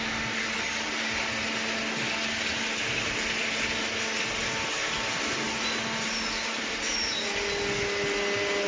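Hydraulic cardboard baler's electric motor and pump running steadily: a constant hum under an even hiss, with a second, higher hum joining near the end.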